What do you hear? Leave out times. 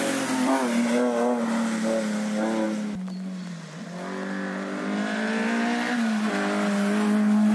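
A rally car's engine at full throttle on a wet tarmac stage.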